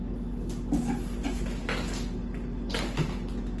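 A few short scrapes and knocks from a cardboard box, with a cat inside it, as it is handled. A steady low hum runs underneath.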